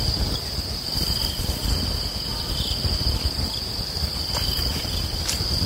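Insects trilling steadily outdoors, one high-pitched tone held throughout and a second, lower one coming and going, over a low rumble.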